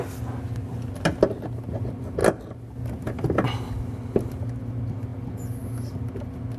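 Clicks and knocks of an A/C service hose's quick coupler being handled and snapped onto a vehicle's low-side refrigerant service port, over a steady low hum, with a short high hiss about five and a half seconds in.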